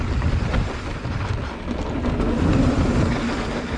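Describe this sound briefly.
Mountain bike rolling along a dirt singletrack: a steady rumble of tyres and wind on the microphone, with scattered clicks and rattles from the bike.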